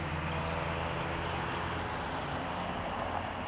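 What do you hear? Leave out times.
Motor-vehicle engines in street traffic at an intersection.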